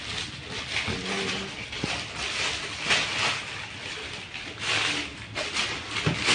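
Thin plastic wrapping rustling and crinkling in repeated bursts as a stack of dinner plates is handled and unwrapped, with a short knock near the end.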